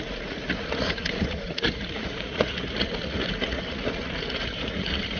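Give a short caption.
Wind rushing over the microphone with tyre rumble on gravel while riding along a forest road.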